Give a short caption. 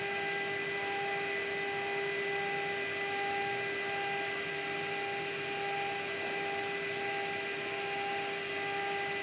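CNC router spindle running at constant speed with a steady whine while a small end mill cuts plastic, over an even hiss of air blowing from nozzles onto the cutter.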